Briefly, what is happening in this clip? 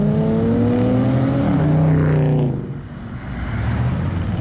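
Cars, including Dodge Chargers and a Chevrolet Camaro, accelerating past one after another, their engine notes climbing in pitch as each one revs up, over a steady low rumble of traffic. Several separate climbs follow in turn, the loudness dipping briefly between passes.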